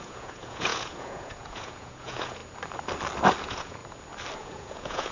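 Footsteps crunching faintly and irregularly through dry leaf litter and grass, with one sharper crunch a little before three and a half seconds in.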